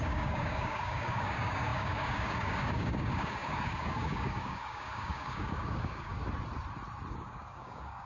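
Steady motor-vehicle running noise with a heavy low rumble and a brief swell about two and a half seconds in, easing off somewhat after that.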